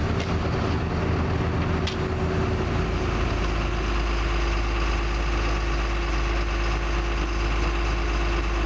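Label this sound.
construction machinery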